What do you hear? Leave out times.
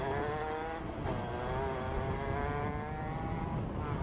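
50cc two-stroke dirt bike engines revving hard.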